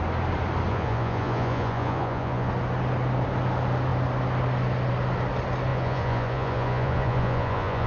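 NR class diesel-electric locomotive hauling a passenger train, a steady low engine hum over a constant rushing rail and rolling noise.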